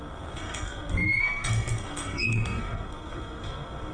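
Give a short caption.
Laptop keyboard typing and clicking.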